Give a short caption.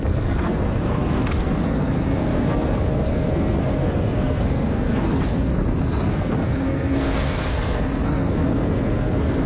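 Wind buffeting the microphone over the running Yamaha GP1800R jet ski's engine and rushing water as the craft runs along at speed, the engine note shifting up and down a few times.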